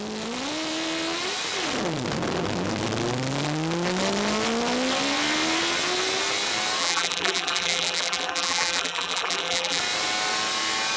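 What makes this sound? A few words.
race car engine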